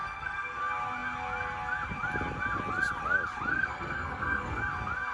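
Emergency vehicle siren in fast yelp mode, rising and falling about three times a second, over a low background rumble.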